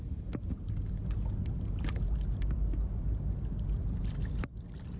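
Steady low wind rumble on the microphone with water lapping against a small boat's hull, and a few faint clicks and knocks.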